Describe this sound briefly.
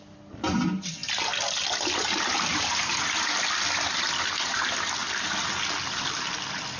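Twyford Avalon toilet flushed by its lever: a sharp clunk, the loudest moment.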